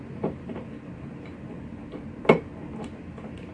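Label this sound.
screwdriver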